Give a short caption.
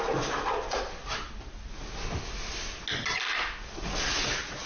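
Sheets of paper rustling and crinkling as they are handled and creased flat on a tabletop, in many short irregular strokes. A single dull thump.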